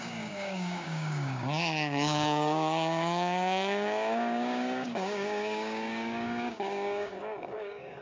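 Peugeot 208 rally car braking into a hairpin, engine pitch dropping, with a brief squeal of tyres, then accelerating hard out of it, the engine revving up through two quick upshifts and fading as it drives away.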